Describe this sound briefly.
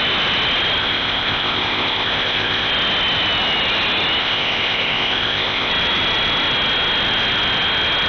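Electric motors and coaxial rotors of an E-sky Big Lama RC helicopter in flight, heard from a camera riding on it.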